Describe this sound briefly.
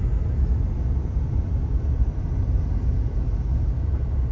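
Steady low rumble of road and tyre noise inside the cabin of a small electric car being driven.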